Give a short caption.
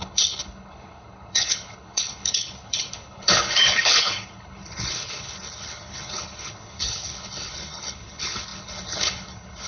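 A metal spoon scraping and tapping through sticky chocolate biscuit mixture on a plastic bag, with a few sharp clinks.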